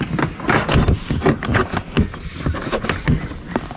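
Hard plastic bow hatch lid of a Bonafide SS127 kayak being worked open and shut by hand: a string of sharp clicks and knocks.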